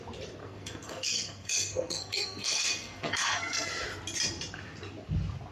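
A spoon and a fork clinking and scraping against plates while two people eat noodles quickly, in irregular short clinks.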